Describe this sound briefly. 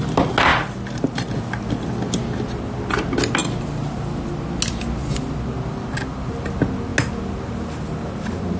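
Small clicks and taps of metal camera parts and small tools being handled during the teardown of a Canon Demi Rapid film camera. Two sharper knocks stand out.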